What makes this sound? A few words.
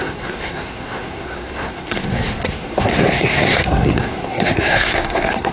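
cord handling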